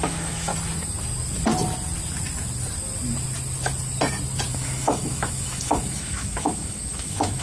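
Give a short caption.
Cleavers chopping watermelon rind on wooden chopping boards.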